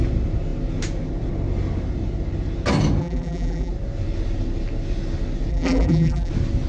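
1987-built passenger lift running with a steady low hum, broken twice by loud sharp clunks about three seconds apart, from its metal doors being worked.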